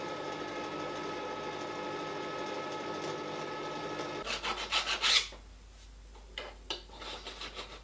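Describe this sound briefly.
Milling machine running.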